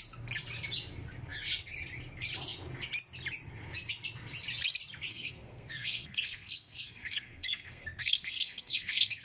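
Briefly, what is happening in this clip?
A flock of caged lovebirds chirping and squawking: a dense, near-continuous stream of rapid, shrill calls from several birds at once.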